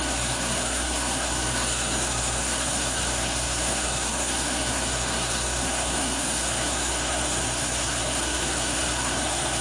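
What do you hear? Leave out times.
Isuzu Trooper's 4JX1 four-cylinder turbodiesel engine running steadily.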